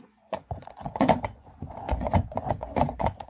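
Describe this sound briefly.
Irregular rustling, tapping and clicking of hands handling things on a workbench: a fabric work glove being pulled off and a spiral-bound notebook being moved and its pages turned.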